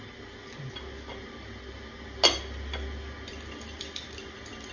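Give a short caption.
Xóc đĩa counters rattling in a porcelain bowl clamped over a plate as it is shaken with quick wrist movements.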